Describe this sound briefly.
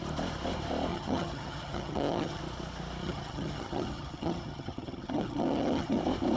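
Honda CRF250R's single-cylinder four-stroke engine revving up and down in quick repeated bursts as the bike is ridden over a rough, rocky trail, with clattering knocks from the bike hitting stones and ruts.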